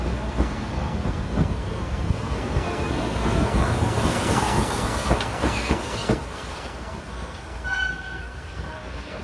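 A steam-hauled train, an 8620-class locomotive with its coaches, passing close by: a steady rumble with wheels clacking over the rail joints, loudest about four and a half seconds in, then fading as it pulls away. Near the end there is a brief high whistle-like tone.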